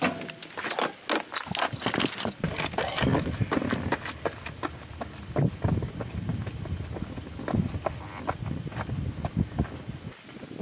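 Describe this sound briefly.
Footsteps crunching on gravel: irregular scuffs and clicks rather than a steady stride.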